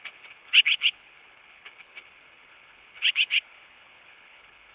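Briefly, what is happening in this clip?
Black-billed magpie calling.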